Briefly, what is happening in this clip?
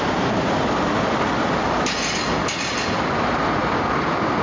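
Fire trucks driving off, their engines and road noise running.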